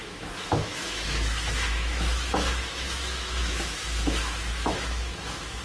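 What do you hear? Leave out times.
Cooking greens in a frying pan: a few quick light clicks and taps.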